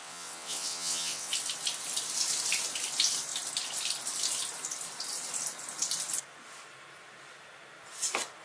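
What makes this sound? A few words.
tap water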